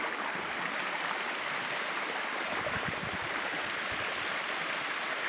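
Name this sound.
waterfall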